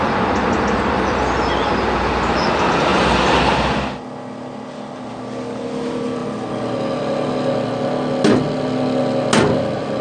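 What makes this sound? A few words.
computer fan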